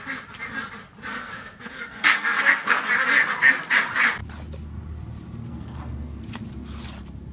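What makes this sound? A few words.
duck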